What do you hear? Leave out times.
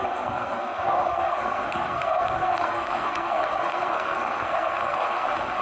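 Ice hockey arena crowd: many voices blend into a steady din.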